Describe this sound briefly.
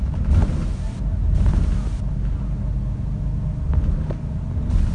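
Steady low rumble of a hybrid double-decker bus's drivetrain and road noise, heard from inside the upper deck.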